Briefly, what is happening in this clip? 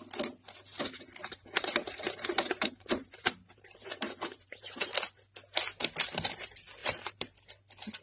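Gerbils gnawing and tearing at cardboard.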